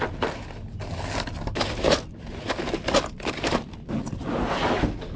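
Rummaging through a soft tackle bag: plastic tackle boxes knocking and a zip-top plastic bag of jigs crinkling, in irregular rustles and clicks.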